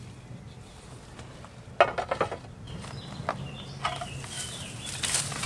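Curved terracotta roof tiles clinking, knocking and scraping against each other as they are lifted and stacked, with a sharp knock about two seconds in and lighter clatter after it.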